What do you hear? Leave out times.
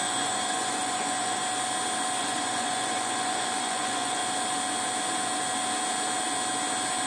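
Davey DynaDrive variable-speed booster pump motor running with a steady whine over a rush.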